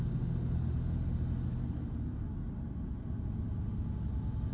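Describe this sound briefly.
Volvo B11RT coach's 11-litre straight-six diesel engine and road noise heard from inside the passenger saloon at speed.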